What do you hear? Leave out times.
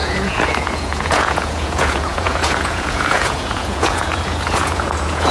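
Footsteps on a gravel path, irregular crunching steps of someone walking, with a few high bird chirps now and then.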